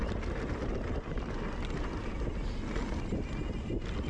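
Mountain bike riding down a dirt trail: a steady rush of wind on the camera microphone over the tyres rolling on dirt, with scattered clicks and rattles from the bike over bumps.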